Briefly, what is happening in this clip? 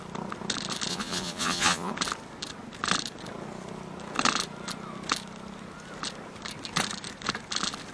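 Road bike rattling and its tyres crunching over a rough, rutted dirt road, with frequent sharp clicks and knocks from the bumps. A low engine hum comes and goes.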